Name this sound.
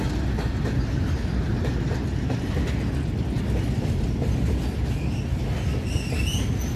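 freight train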